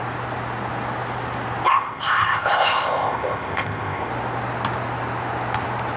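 A sharp bang about one and a half seconds in, as a basketball strikes the hoop's backboard and rim. A burst of loud calls follows, falling in pitch, then a few faint taps.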